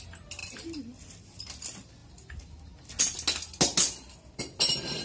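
Small brass check valve being handled and worked by hand, giving a scatter of sharp metallic clicks and clinks, loudest in a cluster about three to four seconds in and again near the end.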